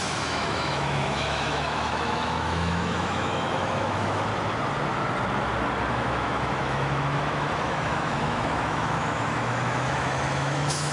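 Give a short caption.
Diesel semi-truck tractors hauling shipping containers drive past one after another, their engines running loudly and changing pitch as each one pulls through the turn.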